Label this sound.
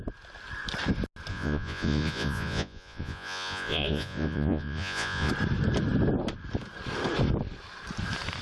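body camera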